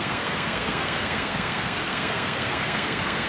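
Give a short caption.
Steady, even rushing noise that holds at one level without breaks or gusts.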